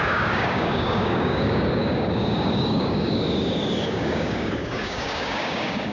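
Fighter jets (an F-14 Tomcat and A-4 Skyhawks) flying past, a steady loud rush of jet-engine noise. A high whine wavers over it for a few seconds, and a fresh rush of engine noise swells about four and a half seconds in.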